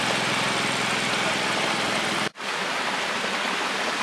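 Water splashing and churning in a catfish pond as a netful of catfish fingerlings is emptied in, over the steady hum of a small engine. About two and a half seconds in the engine hum stops abruptly, leaving continuous splashing water.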